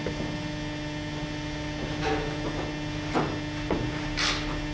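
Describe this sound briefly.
Steady electrical mains hum, low and faint.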